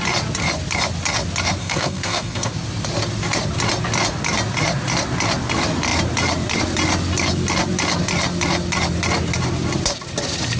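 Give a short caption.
Metal spatula scraping and clanking in quick, steady strokes against a large iron wok as chicken jalfrezi is stir-fried, over a steady sizzle from the frying sauce.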